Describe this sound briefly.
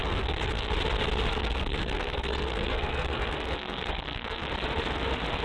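Quadcopter motors and propellers running in flight, heard from on board: a steady, loud whine holding close to one pitch over a heavy rushing noise.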